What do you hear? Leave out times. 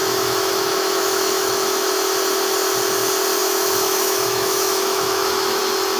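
Pressure washer pump running with a steady whine while its spray hisses against an air-conditioner outdoor unit's condenser coil, washing the fins.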